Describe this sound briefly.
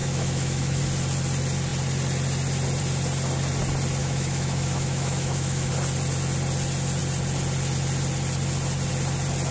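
John Deere 5045D PowerPro tractor's three-cylinder diesel engine running at a steady, constant speed while the tractor drives on iron cage wheels through a flooded paddy field.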